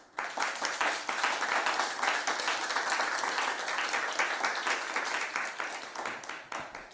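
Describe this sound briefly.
Small audience applauding: a few scattered claps.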